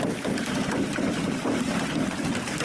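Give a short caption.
Silver carp leaping out of a river in large numbers, splashing back into the water and knocking against an aluminium canoe.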